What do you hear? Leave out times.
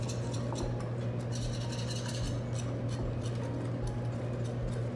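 Wire whisk beating an oil-and-lemon marinade in a stainless steel mixing bowl: a quick run of light metal clicks and scrapes against the bowl, over a steady low hum.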